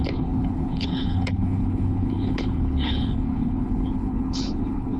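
A car engine idling close by, a steady low hum over road rumble, with a few sharp clicks in the first three seconds.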